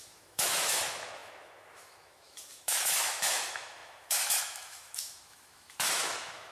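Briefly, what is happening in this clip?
Blank-fire gunfire from a reenacted firefight: irregular single shots and quick bursts of several rounds, each shot ringing out and dying away briefly.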